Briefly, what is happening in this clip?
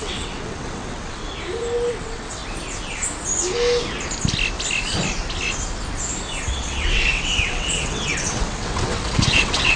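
Several birds chirping and calling in quick clusters of short, high notes.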